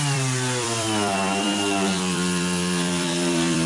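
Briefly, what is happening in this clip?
Bosch GEX 18V-125 brushless random orbit sander running at top speed.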